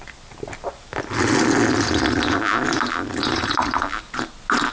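A person gulping and swallowing a green blended vegetable smoothie from a glass: soft, wet drinking sounds with small clicks of lips and throat, starting about a second in.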